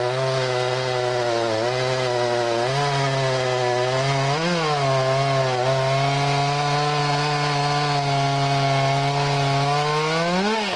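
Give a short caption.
Stihl MS362 C two-stroke chainsaw with a modified muffler, cutting through a thick log at full throttle, its pitch held steady under load.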